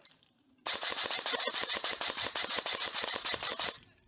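Airsoft electric gun (Amoeba AM-014 Honey Badger AEG) firing one continuous full-auto burst of about three seconds, roughly ten shots a second, starting about a second in and stopping just before the end.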